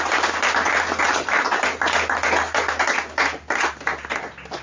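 A small group of people clapping their hands, a dense, uneven patter of claps that thins out and stops near the end.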